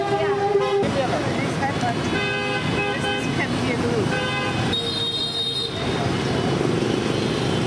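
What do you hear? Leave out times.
Busy motorbike and car street traffic with vehicle horns honking.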